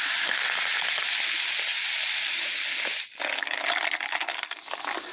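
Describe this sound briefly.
Schweppes bitter lemon poured from a can into a glass jar: a long, steady fizzing pour whose pitch rises as the jar fills, tailing off into fizzing.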